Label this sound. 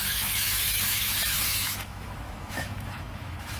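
spray can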